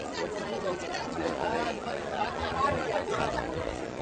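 Crowd chatter: many people talking at once, a steady babble of overlapping voices in a packed room.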